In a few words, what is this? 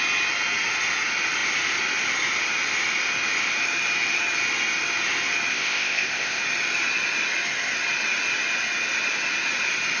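hair dryer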